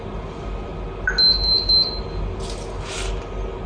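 Video intercom touchscreen monitor giving a short key-press beep as OK is pressed. The system's buzzer then sounds three quick high-pitched beeps, signalling it has entered card-adding mode. Two brief soft rustles follow.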